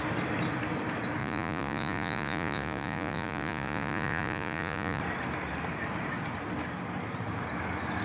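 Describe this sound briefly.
HO scale model passenger train running on its layout: a steady whir and rumble from the locomotive's motor and the wheels rolling over the rails.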